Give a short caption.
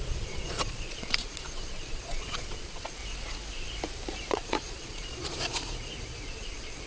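Low wind rumble on the microphone with small rustles.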